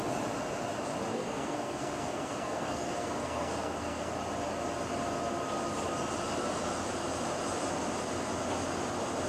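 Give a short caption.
Diesel-hydraulic engine of a MÁV M43 shunting locomotive running steadily, heard loud from inside its cab.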